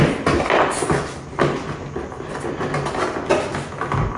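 Handling sounds: a power supply brick and its cable being pressed into a moulded pulp cardboard box insert. A knock as it starts, then scattered scrapes and rustles.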